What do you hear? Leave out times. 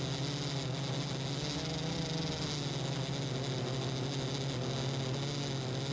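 FPV drone's electric motors and propellers buzzing steadily, heard from the onboard camera, with the pitch wavering up and down as the throttle changes.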